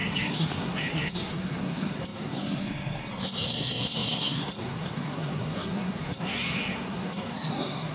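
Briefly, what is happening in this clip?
Bird calls and sharp chirps.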